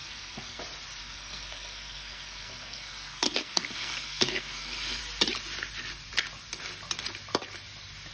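Crab pieces sizzling steadily in a metal wok, stirred with a run of sharp clacks and scrapes of shells and utensil against the pan between about three and seven seconds in.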